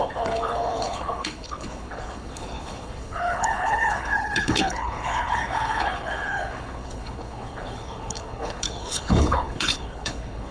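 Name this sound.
rooster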